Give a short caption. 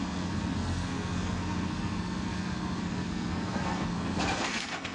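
Caterpillar 336E excavator's diesel engine running steadily while its sorting grapple tears into a brick house, with masonry crunching, cracking and rubble falling.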